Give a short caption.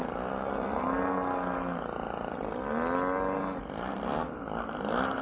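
Engines of radio-controlled model airplanes in flight, the buzzing note rising and falling over and over as the planes dive, climb and pass.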